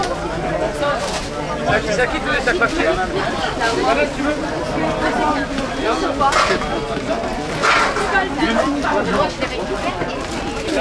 Soundscapes > Urban
250501 103732 FR Downtown market
Downtown market. (take 1) Here we are in an outdoor market located in Nanterre downtown (suburbs of Paris, France). One can hear the atmosphere of the market, with vendors promoting and selling their products (they’re mostly talking in French, but also in their languages as some of them are from North-African countries), while customers are chatting and buying. In the background, usual noise from market, and almost no noise from the surrounding streets, as the recording has been made during Labour Day. Recorded in May 2025 with a Zoom H5studio (built-in XY microphones). Fade in/out applied in Audacity.